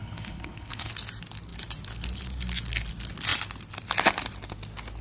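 Foil wrapper of an Upper Deck hockey card pack crinkling as it is handled and torn open, a run of fine crackles with two louder crackles near the end.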